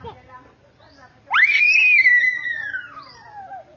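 A young child's long, high-pitched scream: it rises sharply about one and a half seconds in, holds, then slides slowly down over about two seconds.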